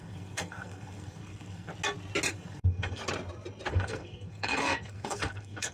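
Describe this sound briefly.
A steel spoon stirring and scraping a thick vegetable mix in a stainless steel kadai, with irregular clinks and knocks of metal on the pan, some of them ringing briefly.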